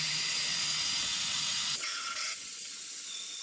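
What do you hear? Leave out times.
A 1050 W electric hand drill, mounted in a drill stand, running steadily while it drives a hole saw into a block of wood.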